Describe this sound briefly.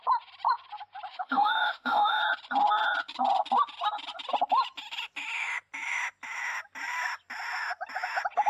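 White-breasted waterhen calling.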